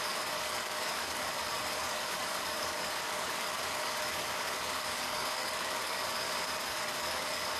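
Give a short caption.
Film projector running: a steady mechanical whir with hiss and a few constant tones, unchanging throughout.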